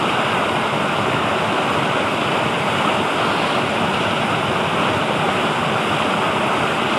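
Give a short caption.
Steady rushing noise, even throughout, with no distinct sounds standing out.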